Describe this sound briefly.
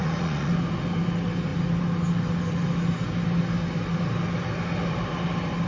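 Twin rear-mounted Rolls-Royce BR710 turbofans of a Bombardier Global 6000 business jet running at taxi power: a steady jet hum with a low drone. It swells briefly.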